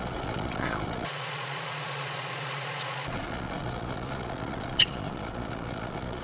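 Light handling sounds of a small blade working a wax skate-truck pattern on a metal workbench, over steady background hiss, with one sharp click about four and a half seconds in.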